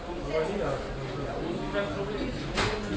cologne, am hof, brauhaus früh
eingangsbereich und gang durch das brauhaus, mittags. internationale stimmen, spülanlage, ausschank, gläserklirren, köbessprüche
soundmap nrw: social ambiences/ listen to the people - in & outdoor nearfield recordings, listen to the people
July 2008